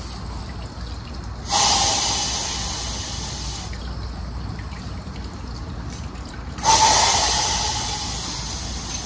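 Propane torch hissing in two sudden surges, about one and a half seconds in and again about six and a half seconds in, each fading away over a couple of seconds.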